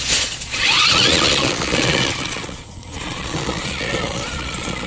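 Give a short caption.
Electric RC crawler's brushless motor and gear drivetrain whining in several bursts, the pitch rising and falling as the throttle is worked.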